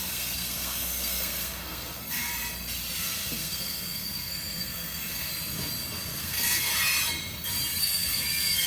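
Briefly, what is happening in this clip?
Freight train cars rolling past on the rails with a steady rumble.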